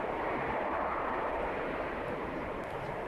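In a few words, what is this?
wind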